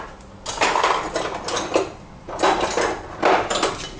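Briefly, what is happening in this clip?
Metal kitchen utensils clinking and clattering in several bursts as a garlic press is fetched from among them.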